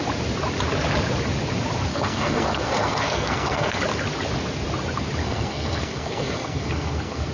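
Small lake waves lapping and splashing against shoreline rocks among reeds, a run of little splashes building to one sharper slap about three and a half seconds in, then easing off.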